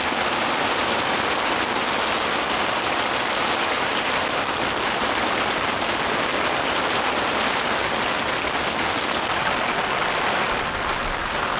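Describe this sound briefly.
Heavy rain pouring steadily on a tent, a dense even hiss.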